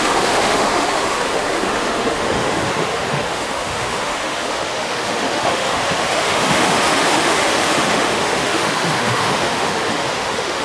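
Steady rush of water, swelling slightly around the middle and easing off toward the end.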